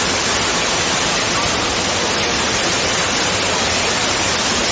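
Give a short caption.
Waterfall and creek water rushing steadily: an even, unbroken noise with no change in level.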